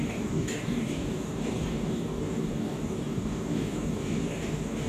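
Steady roar of a commercial kitchen's gas wok stoves and extractor hood, with brief scrapes and clatter of metal on woks now and then.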